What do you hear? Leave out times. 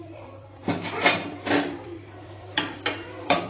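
Metal spatula clacking and scraping against a nonstick tawa as a dosa is pressed and folded: a series of sharp knocks.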